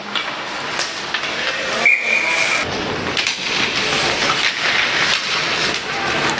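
Ice hockey game heard from the stands: several sharp clacks of sticks and puck over a steady din, and a referee's whistle blown once, short and high, about one and a half seconds in.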